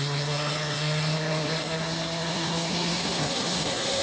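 Diesel engine of a super farm pulling tractor running steadily, with a thin high whine that climbs slowly toward the end.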